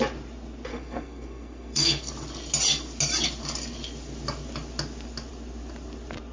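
Metal spatula stirring and scraping cashews, raisins and almonds as they dry-roast in a hot metal kadhai. Irregular scrapes and clinks of metal on metal, the loudest about two and three seconds in.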